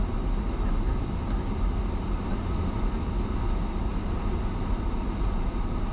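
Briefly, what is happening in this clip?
Steady road and engine noise inside a moving car's cabin, a continuous low rumble from the tyres and engine.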